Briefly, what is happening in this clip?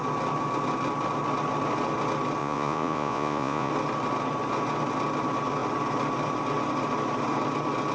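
Drill press running steadily.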